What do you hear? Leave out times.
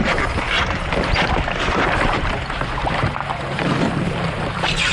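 Wind on the microphone and choppy water slapping against a fishing kayak, with irregular knocks and splashes and a faint low steady hum underneath.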